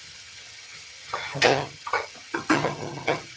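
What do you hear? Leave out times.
Chicken and vegetable stir-fry sizzling in a frying pan.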